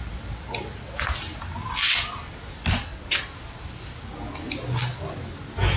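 Computer mouse clicks and keyboard keystrokes: a handful of scattered short taps, the sharpest one about three seconds in, with a couple of brief hissy sounds between them.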